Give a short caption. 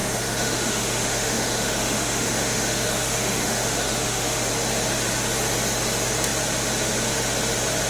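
1975 Amana Radarange RR-6W microwave oven running on defrost with its magnetron cycled off: a steady electrical hum and fan noise.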